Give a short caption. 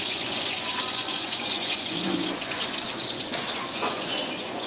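Tap water running steadily into a sink, with scattered clicks and knocks.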